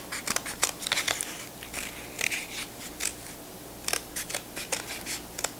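Small scissors snipping through a flattened two-layer cardboard toilet paper roll: a string of quiet, irregular short snips as the blades work around a curved outline.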